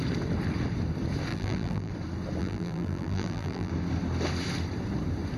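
Jet ski engine running at low speed, a steady low hum, with wind buffeting the microphone and water washing around the hull.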